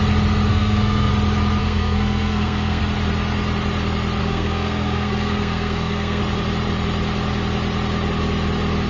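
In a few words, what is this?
car engine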